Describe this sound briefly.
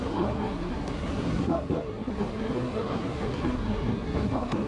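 Meitetsu 3150 series electric train running, heard from inside the car: a steady rumble of wheels on rail with a few sharp clicks over rail joints.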